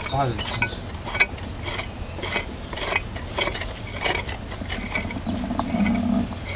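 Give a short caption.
Several metal hand trowels scraping and scratching at dry, gritty soil: a run of short, irregular scrapes and light clinks.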